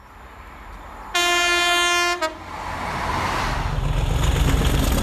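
Train horn sounding one long steady note, then a brief second toot. A diesel locomotive hauling coaches then passes close by with a rising, heavy rumble of engine and wheels.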